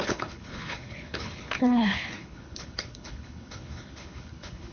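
Light clicks and taps of small plastic fishing tackle, a bobber, being handled, with one short voiced sound falling in pitch about two seconds in.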